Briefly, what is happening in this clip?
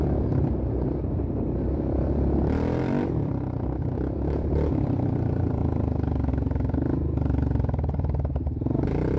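Off-road vehicle engine running under changing throttle, revving up and easing off over and over, with bouts of clattering.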